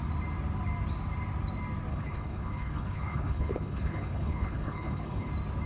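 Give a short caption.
Birds chirping, with many short high calls that sweep downward, repeated over and over, above a steady low background hum of outdoor noise.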